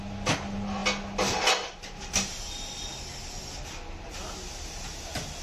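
Tyre-changer machine running with a steady low hum that stops a little under two seconds in, with scattered metallic knocks and clanks of the wheel and tools against the machine. A couple more knocks near the end as the mounted wheel is lifted off the turntable.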